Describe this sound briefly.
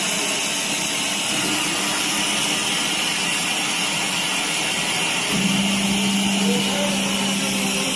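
Drill presses with multi-spindle heads drilling and tapping: a steady machine whine and hiss, with a low hum that switches on and off several times.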